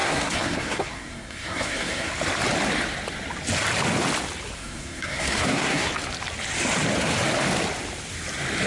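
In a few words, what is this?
waves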